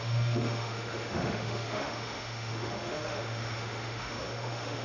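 Electric blower fan keeping an inflatable costume inflated, running steadily: a constant low hum over a rush of air, with a couple of soft knocks in the first second and a half.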